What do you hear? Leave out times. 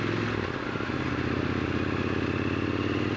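Triumph Scrambler 1200 XC's 1200 cc parallel-twin engine and exhaust heard from the rider's seat while riding in traffic. The engine note rises and falls several times as the bike accelerates and eases off.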